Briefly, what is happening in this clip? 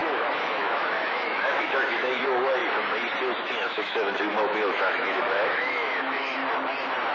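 CB radio receiving long-distance skip on channel 28: overlapping, unintelligible voices coming through fading and noise, with faint steady whistles under them.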